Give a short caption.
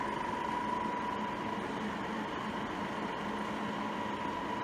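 The powered-up WMW Heckert FQW 400 T NC CNC milling machine running: a steady electric machine hum with a high, even whine over it and no change in speed.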